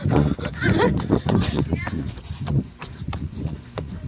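Someone running hard with a phone in hand: quick footsteps, heavy breathing and the phone knocking and rubbing against the hand. Short high voice cries come about one and two seconds in.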